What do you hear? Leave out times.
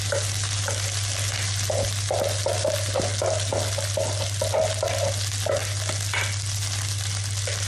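Garlic in oil sizzling steadily in a nonstick frying pan as cooked rice is scooped into it from a pot.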